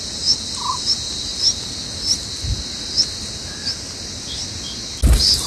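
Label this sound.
baby birds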